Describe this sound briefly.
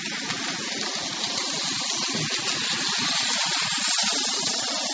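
Model freight train, led by Seaboard Air Line FT A/B diesel locomotives, running along the track.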